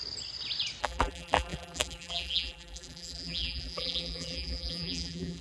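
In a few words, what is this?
thunder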